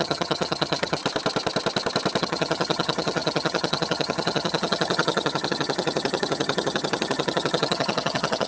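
A 25 cc weed-whacker engine converted to a single-acting uniflow air engine, running on about 30 psi of compressed air. Its microcontroller-timed solenoid valves let air in and out once per turn, giving an even, fast train of sharp puffs at a steady speed.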